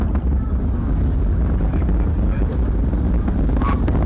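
Distant Falcon 9 rocket's nine Merlin first-stage engines: a loud, steady, deep rumble as the rocket climbs after liftoff, mixed with wind buffeting the microphone.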